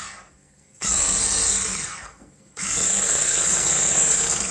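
Electric hand mixer with twin beaters whisking cake batter, switched on and off in bursts: a run stops about half a second in, then two more runs of about one and two seconds follow. Each whine falls in pitch as the motor spins down.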